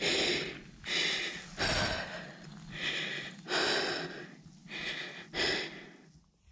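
A person panting hard, short loud breaths about once a second that fade near the end: out of breath from straining to lift a fallen, fully loaded motorcycle in deep sand.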